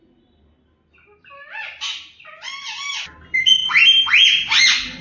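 Common myna calling: a run of short, pitched, up-and-down calls that starts about a second in and grows louder, loudest around three and a half to four and a half seconds in.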